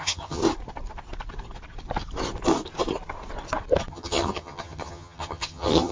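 Close-miked slurping and chewing of instant noodles: wet mouth sounds in a run of short, irregular bursts, with a bite into a boiled egg near the end.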